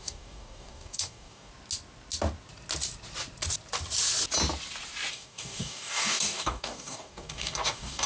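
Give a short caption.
A handheld angle grinder with a cut-off disc slicing through a steel flat bar held in a vice.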